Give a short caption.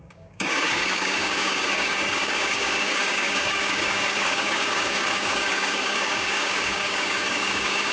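Havells mixer grinder blending chopped strawberries to a puree in its stainless steel jar: after a few light clicks.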